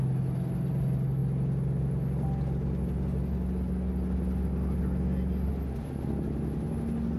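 Engine and road noise of a vehicle at highway speed, heard from inside the cab: a steady low drone whose pitch shifts, with a brief dip in loudness about five and a half seconds in.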